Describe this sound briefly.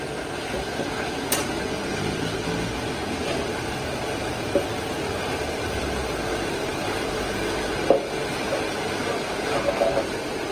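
Steady rushing of a forge fire under forced air.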